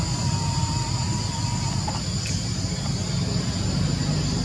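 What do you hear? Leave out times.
Steady high-pitched drone of insects over a constant low rumble.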